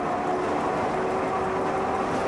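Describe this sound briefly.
Pilatus Railway electric rack railcars passing, with a steady drive whine over the running noise of the cogwheel on the rack.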